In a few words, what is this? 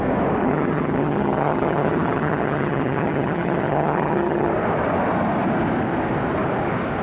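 jet airliner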